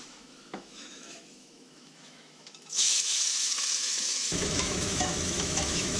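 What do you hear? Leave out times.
Kitchen prep handling: scattered knocks, clinks and rustles of pots, dishes and utensils being picked up and set down.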